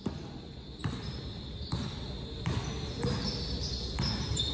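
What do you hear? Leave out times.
Basketball being dribbled.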